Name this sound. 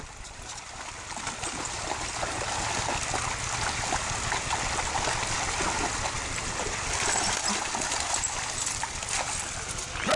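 dog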